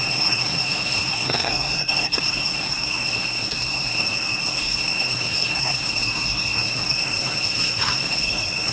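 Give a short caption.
Forest insects droning steadily in an unbroken high-pitched whine.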